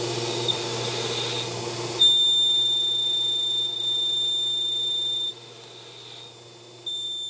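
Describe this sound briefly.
Grizzly G0602 lathe under CNC control cutting aluminium.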